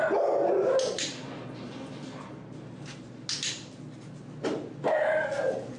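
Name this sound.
dog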